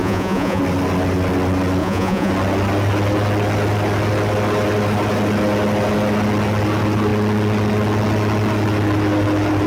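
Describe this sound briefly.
Airboat's engine and air propeller running at speed, a loud steady drone.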